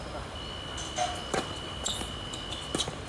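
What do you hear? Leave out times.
Tennis ball struck by racket strings and bouncing on the hard court: a few sharp pops.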